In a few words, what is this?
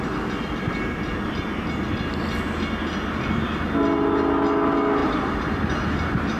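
train horn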